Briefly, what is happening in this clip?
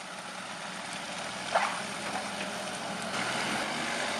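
Cat TH407 telehandler's diesel engine running, its revs rising and falling as it drives and lifts a full bucket of chopped maize. A few sharp knocks break in now and then.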